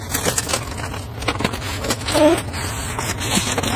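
Cardboard scraping and rustling as a retail box is slid out of a cardboard shipping carton, with scattered knocks and scrapes of handling; the densest scraping comes a little past the middle, with a couple of faint squeaks of cardboard.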